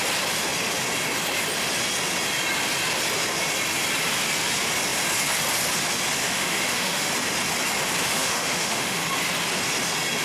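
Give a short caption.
Norfolk Southern covered hopper cars of a long freight train rolling past close by: a steady, loud noise of steel wheels running on the rails.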